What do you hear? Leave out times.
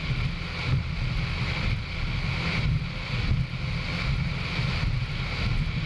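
A racing powerboat's engine running steadily at speed, mixed with wind buffeting the onboard microphone and the hull rushing through spray.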